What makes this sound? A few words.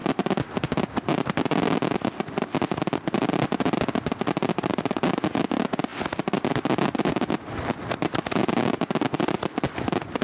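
fireworks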